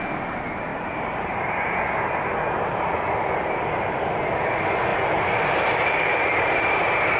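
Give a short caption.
Airbus A330-900neo jet landing.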